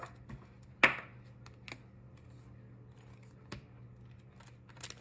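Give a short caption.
Baseball card being handled into a soft plastic penny sleeve and a rigid plastic toploader: faint scattered rustles and light clicks of plastic.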